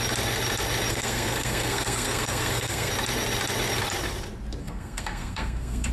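Kenmore 158.141 zigzag sewing machine, with its 1.3-amp motor, running steadily as it sews a decorative stitch, with a light tick a little over twice a second. It stops about four seconds in, followed by a few sharp clicks.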